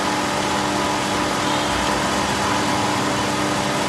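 Steady background hiss with a faint constant hum: room tone, with nothing else happening.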